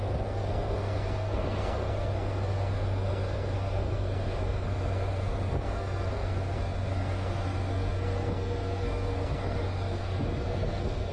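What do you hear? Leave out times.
Motorcycle engine running steadily while riding.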